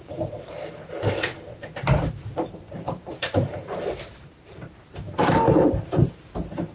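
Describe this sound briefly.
Hands handling fabric and thread at an embroidery machine: soft rustling of the denim being smoothed in the hoop.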